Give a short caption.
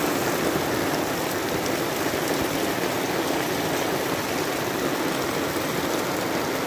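Heavy rain pouring down steadily in a downpour, a dense hiss of water on asphalt and grass.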